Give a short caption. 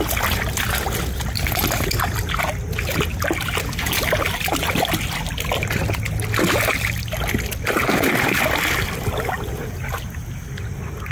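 Dogs splashing as they wade through a shallow, rocky creek, over the trickle of running water.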